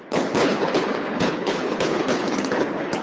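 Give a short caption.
Fireworks and strings of firecrackers going off in a dense, continuous crackle.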